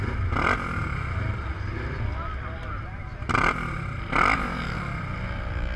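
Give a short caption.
Race UTV engines idling in a starting line, a steady low rumble, with several short knocks or wind hits on the microphone and faint distant voices.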